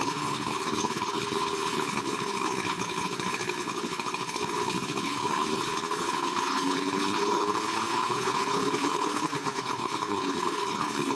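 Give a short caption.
70 hp Johnson outboard motor running on a test stand with its propeller out of the water, cooled by a garden hose. It idles steadily.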